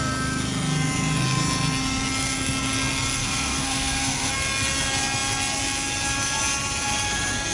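Raptor RC model helicopter flying low over the water: its engine and spinning rotor give a steady whine made of several pitched tones over a rushing hiss.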